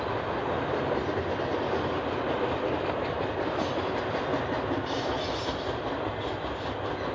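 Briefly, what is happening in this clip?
Double-stack intermodal container cars rolling past: the steady noise of freight car wheels running on the rails.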